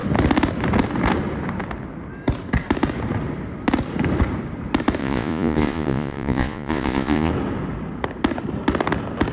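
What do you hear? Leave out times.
Aerial fireworks display.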